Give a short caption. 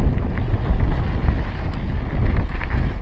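Mountain bike riding fast over a gravel and dirt trail: tyres crunching and rumbling, frequent clicks and rattles from the bike over the bumps, and wind buffeting the camera microphone.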